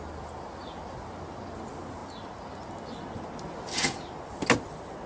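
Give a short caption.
A cat jumping down from the plastic lid of a water butt.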